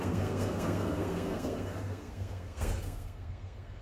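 Otis passenger lift running with its car doors opening: a steady low hum under a rushing mechanical noise that fades over the first couple of seconds, then a single clunk a little before the end.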